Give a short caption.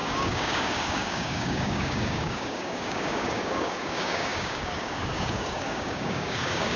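Small waves washing onto a sandy shore, with wind buffeting the microphone.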